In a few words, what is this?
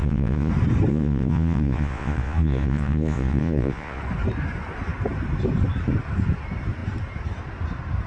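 wind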